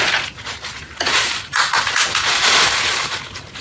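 Tissue paper rustling and crinkling as a wig is lifted out of its packaging and handled, with a few sharp crackles about halfway through.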